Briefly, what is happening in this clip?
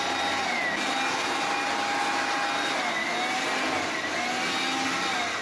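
Handheld electric air blower running steadily as it blows dust out of an open fire alarm control panel.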